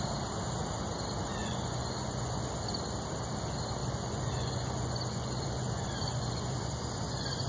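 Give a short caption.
Insects, crickets among them, trilling steadily at a high pitch.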